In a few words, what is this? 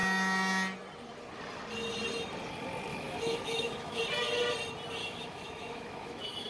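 vehicle horn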